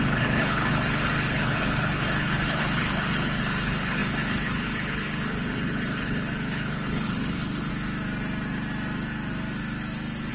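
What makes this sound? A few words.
walking tractor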